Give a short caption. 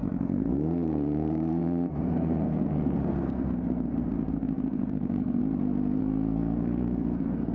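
2009 Kawasaki Ninja ZX-10R's 1000cc inline-four engine through a full aftermarket exhaust, running at a mostly steady speed while riding.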